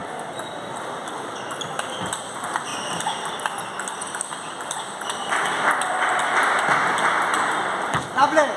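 Table tennis rally: a celluloid ball clicking sharply and repeatedly off the bats and the table. Voices carry through the hall, rising in the middle, with a loud shout near the end as the point finishes.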